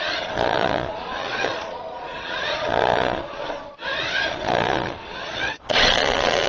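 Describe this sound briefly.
Electric motor of a toy RC car revving in repeated bursts, each with a rising whine, as the wheels spin for a burnout on a smooth floor.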